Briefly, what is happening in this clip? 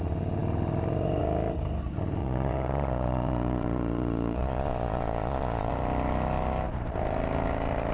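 Yamaha Bolt's air-cooled 942 cc V-twin engine under way and accelerating.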